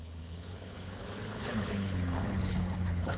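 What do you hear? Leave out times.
A vehicle engine running with a steady low note.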